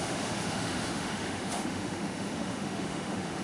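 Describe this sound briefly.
Steady running of a Yanmar 82 rice combine harvester's engine and threshing machinery, together with a small tracked grain carrier crawling through the wet paddy beside it.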